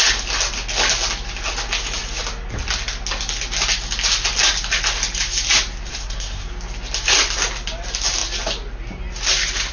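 Trading card packs being opened by hand: wrappers crinkling and tearing, with cards sliding and flicking between the fingers in short, irregular bursts.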